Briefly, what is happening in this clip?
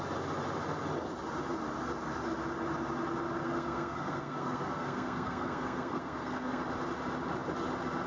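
Jelcz 120MM/2 city bus heard from inside the passenger cabin.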